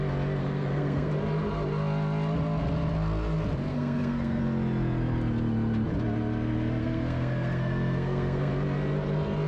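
Pro Late Model stock car's V8 engine heard from inside the cockpit, running hard at speed on track. Its note dips briefly and picks up again a couple of times.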